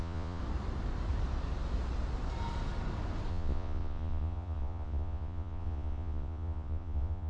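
City street ambience: steady traffic noise over a heavy low rumble, with the higher hiss thinning out about halfway through.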